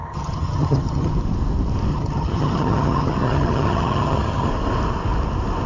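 Loud wind buffeting the microphone: a steady rushing noise that cuts in abruptly a moment in and holds level.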